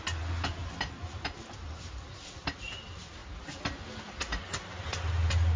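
Heavy cleaver chopping into a skinned goat head on a wooden block: a series of sharp, irregular chops, about two a second. Under them runs a low rumble that swells about five seconds in.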